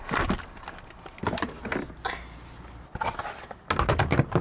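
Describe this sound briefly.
Irregular clatter, knocks and rustling of household items being handled and put away.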